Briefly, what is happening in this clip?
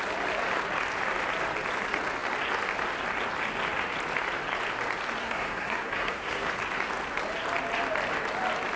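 Audience applauding steadily.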